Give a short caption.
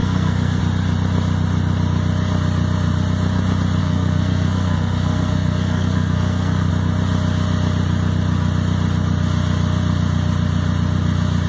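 Car engine idling steadily, an even hum that holds the same speed throughout.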